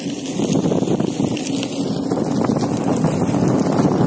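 Steady wind rumble buffeting the microphone of a handheld camera as it is carried along by a rider on a moving Inmotion V5F electric unicycle, with faint small knocks scattered through it.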